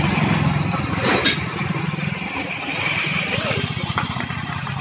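An engine idling steadily with a fast, even low pulse, and a couple of faint knocks.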